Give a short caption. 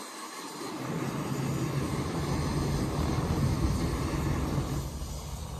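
Bucyrus-Erie 50-B steam shovel working as it digs and swings, its steam engines running with a steady hiss of steam and mechanical clatter.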